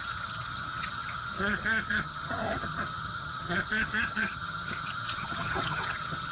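Ducks quacking in short runs: three quick quacks about one and a half seconds in and four more about four seconds in. Underneath runs a steady high-pitched drone of cicadas.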